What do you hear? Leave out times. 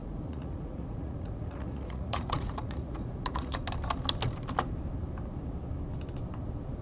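Computer keyboard typing in short bursts of keystrokes separated by pauses, as compound names are entered into a search field. A steady low hum runs underneath.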